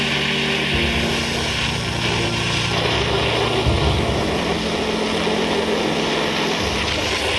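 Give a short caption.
Small handheld gas torch's pencil flame hissing steadily as it heats the soldered chain-link ring of a silver case to free it.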